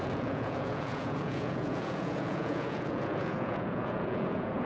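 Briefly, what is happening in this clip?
Jet noise from a Swiss Air Force F/A-18 Hornet's twin General Electric F404 engines at high power during a display pass: loud and steady, growing slightly louder over most of the stretch.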